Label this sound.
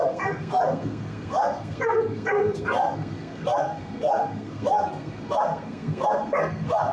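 dog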